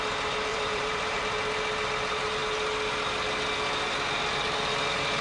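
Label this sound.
tractor engine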